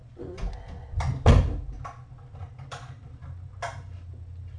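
A handful of irregular clicks and knocks over a steady low hum, the loudest knock about one and a half seconds in.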